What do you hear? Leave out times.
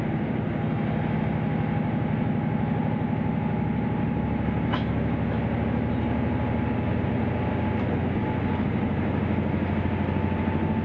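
KiHa 75 series diesel railcar running at speed, heard from inside the carriage: a steady drone of the diesel engine and wheels on the rails.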